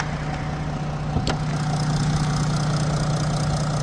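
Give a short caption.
Audi 3.0 V6 TDI diesel engine (CRT, 200 kW) idling steadily, its timing freshly replaced and free of the earlier rattle. The diesel injectors click lightly, which the mechanic puts down to poor local fuel; diagnostics show the injector values in order.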